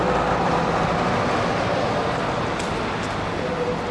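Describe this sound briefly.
Road traffic on a busy street: vehicles passing.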